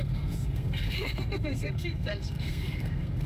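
Steady low rumble of engine and road noise inside the cabin of a moving car, with some indistinct speech partway through.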